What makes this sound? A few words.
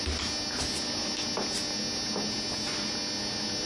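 cat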